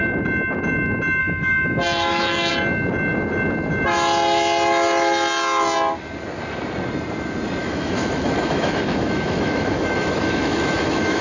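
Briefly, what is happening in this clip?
Freight locomotive air horn sounding three blasts.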